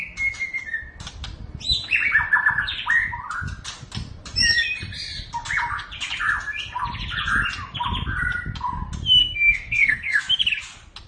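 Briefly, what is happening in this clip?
White-rumped shama (murai batu) singing a long, varied run of short whistled and chattering phrases separated by brief pauses.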